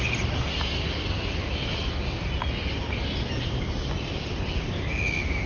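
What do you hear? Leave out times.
A roosting colony of flying foxes squabbling: a continuous din of high-pitched chattering squeaks and squeals, with louder flurries now and then.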